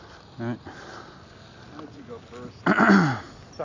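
A man clearing his throat once, loudly and briefly, about three seconds in, after a short spoken "yeah, alright".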